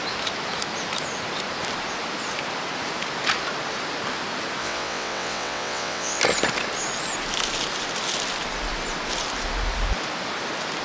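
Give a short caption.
Dry sticks being gathered and laid in a stone fire ring: scattered sharp knocks and cracks of wood on wood.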